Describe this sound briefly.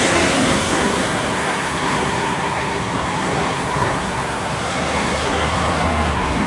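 Steady road traffic: cars driving past one after another, with engine and tyre noise.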